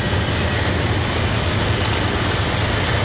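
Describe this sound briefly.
A BNSF freight train passing at close range.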